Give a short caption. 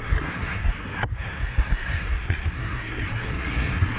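Motocross bike engine rising and falling as the throttle is opened and closed around the track, with heavy wind buffeting on the action camera's microphone.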